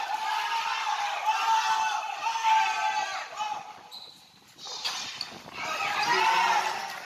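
Crowd at a basketball game shouting and cheering over one another, with a basketball bouncing. The shouting dies down briefly about four seconds in, then rises again.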